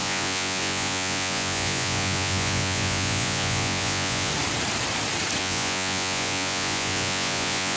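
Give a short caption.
Steady rain falling, a continuous even hiss with scattered faint drop ticks.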